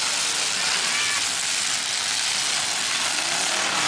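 Several demolition derby cars' engines running together, heard as a loud steady rushing noise, with a few engine revs rising and falling near the end.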